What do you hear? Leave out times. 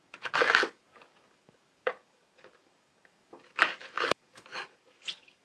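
Chef's knife cutting through a raw fennel bulb on a wooden butcher block. Short crisp crunches come at irregular intervals as the blade goes through the bulb.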